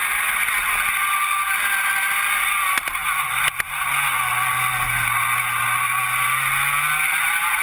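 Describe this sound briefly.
Rotax Max 125cc two-stroke kart engine running at high revs.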